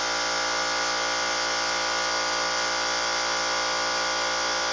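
Small electric motor of a Taig mini lathe running with a steady, unchanging hum.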